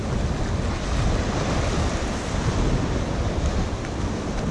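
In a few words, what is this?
ocean waves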